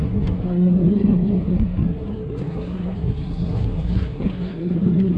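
A steady low motor hum, with wind noise on the microphone and a few faint clicks.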